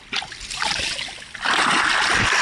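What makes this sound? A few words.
waves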